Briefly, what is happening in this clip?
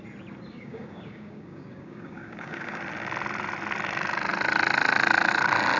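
Small wire-fed electric motor and gearbox of a toy tractor running under load as it drags a mini cultivator through sand.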